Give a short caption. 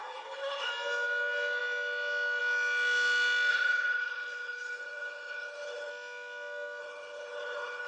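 Castle Castings dual-tone electric air raid siren sounding a wail.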